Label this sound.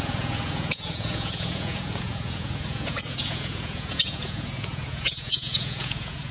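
vehicle engine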